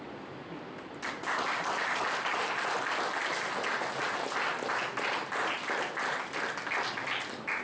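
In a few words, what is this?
applause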